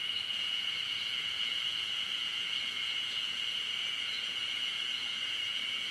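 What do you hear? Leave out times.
Steady insect chorus: a continuous high-pitched buzz that holds level without breaks.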